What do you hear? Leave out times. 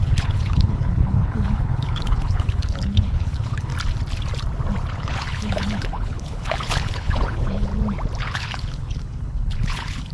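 Shallow floodwater sloshing and splashing as someone wades and reaches through mud and weeds, with many short splashes and knocks, over a steady low wind rumble on the microphone.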